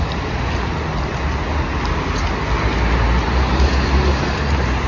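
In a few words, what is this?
traffic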